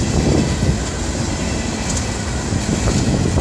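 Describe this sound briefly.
A long train of empty steel coal hopper cars rolling past, a steady rumble and rattle with scattered clacks as the wheels cross the rail joints.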